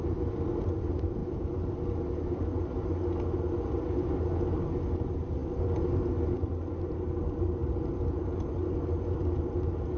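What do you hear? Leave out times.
Steady low rumble of a road bike ride: wind buffeting the microphone and tyre noise on the pavement.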